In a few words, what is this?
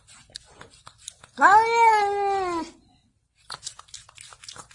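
cat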